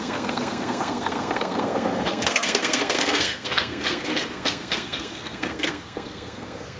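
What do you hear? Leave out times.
Small plastic balls rolling down a rough concrete slope, a steady rumble.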